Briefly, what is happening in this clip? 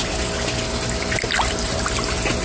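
Water trickling and pouring into an aquaponics fish tank, faint and steady, over a low steady hum.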